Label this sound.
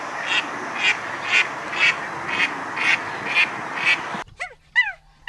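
duck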